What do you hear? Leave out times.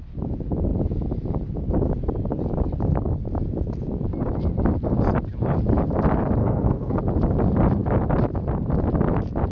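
Heavy wind buffeting an action camera's microphone: a loud, uneven rumble that rises and falls with the gusts.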